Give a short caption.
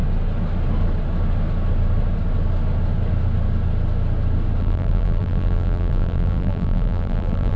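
Mercedes-Benz OF 917 medium bus's diesel engine running, heard from inside the driver's cab as a steady low rumble while the bus creeps along at walking pace.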